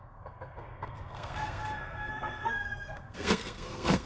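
A rooster crowing once in one long call, starting about a second in, with hens clucking around it. Near the end, a loud gritty crunch as a plastic scoop digs into a bin of grain feed.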